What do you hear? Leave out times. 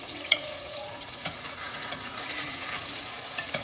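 Olive oil and chicken breasts sizzling steadily in a stainless-steel frying pan, with scattered sharp clicks of metal tongs on the pan as the browned pieces are lifted out.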